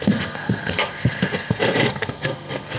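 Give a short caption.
Irregular knocks, taps and scrapes on a cardboard box as a cat inside bats its paw through the hand-holes at a screwdriver poked in from outside, paw and tool striking and scratching the cardboard.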